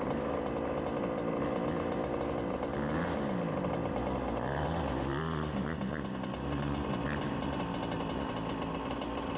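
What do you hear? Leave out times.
Yamaha YZ85 dirt bike's two-stroke single-cylinder engine running while being ridden, its revs rising and falling with the throttle.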